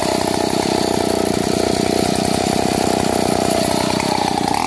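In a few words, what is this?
chainsaw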